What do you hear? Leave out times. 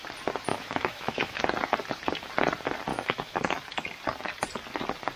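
Rain falling, with many separate drops striking close by over a steady wash.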